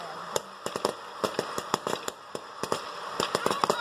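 Corn kernels popping in a mini hot-air popcorn maker: many sharp, irregular pops over the steady rush of its blower fan.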